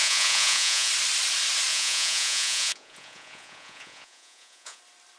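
Cherry tomatoes, garlic cloves and green chillies frying in hot oil in a pan, a loud steady sizzle. About three seconds in it drops suddenly to a faint sizzle.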